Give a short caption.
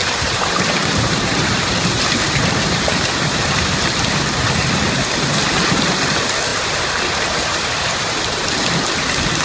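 Creek water carrying broken ice: a faint, steady rush of moving water, with scattered small ticks and clinks as pieces of ice knock together.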